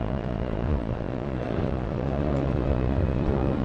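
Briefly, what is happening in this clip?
Outdoor urban ambience: a steady low rumble throughout.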